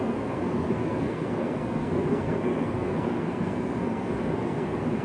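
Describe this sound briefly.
Tokyo Metro 05 series subway train (set 14, car 05-214) running underground, heard from inside the car.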